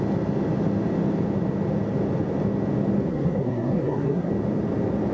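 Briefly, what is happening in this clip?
Steady cabin roar of a Bombardier CRJ700 in flight on approach, its rear-mounted turbofans and the rushing airflow heard from inside the cabin, with a steady hum under the noise.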